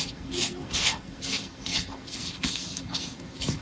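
Paintbrush scrubbing back and forth through wet paint on paper, a faint rhythmic swishing at about three strokes a second, as blue and green paint are mixed into cyan.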